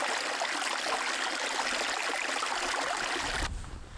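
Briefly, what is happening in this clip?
A small meltwater stream trickling and gurgling through snow and grass.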